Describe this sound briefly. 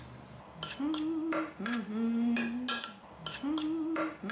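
Metal spoon stirring crumbled tofu in a stainless steel mixing bowl, with frequent sharp clinks of the spoon against the bowl.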